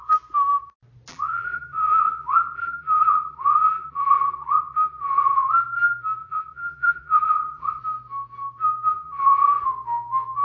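A person whistling a tune: a string of short notes, many starting with a quick upward slide. There is a brief break and a sharp click about a second in, then the whistling goes on.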